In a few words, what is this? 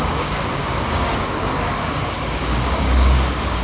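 vehicle engine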